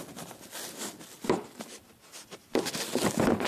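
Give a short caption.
Close rustling and crackling against the microphone, with a few sharp knocks.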